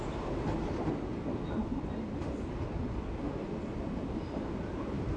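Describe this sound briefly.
Passenger train of ICF coaches running along the track: a steady rumble of wheels on rails with light clickety-clack.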